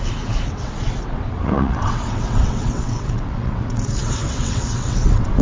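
Wind buffeting the microphone: a steady low rumble that swells twice, about one and a half seconds in and again near the end, with stretches of high hiss between.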